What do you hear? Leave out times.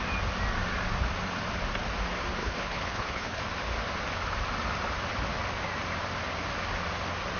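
Steady low motor hum over an even outdoor hiss.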